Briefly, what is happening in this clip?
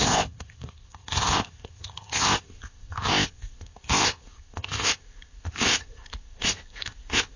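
An animal chewing something crunchy.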